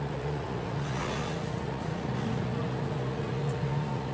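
Steady low hum of an idling engine, with a faint steady whine above it and a brief whoosh about a second in.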